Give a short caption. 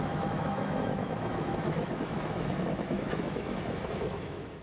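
Esslinger diesel railcar train passing close by, its underfloor diesel engines running with a steady hum under the rumble and clatter of the wheels on the rails. The sound stays loud and even.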